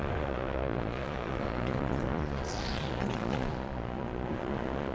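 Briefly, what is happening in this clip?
Go-kart running at speed, heard from on board the kart: a loud, steady rush of running noise.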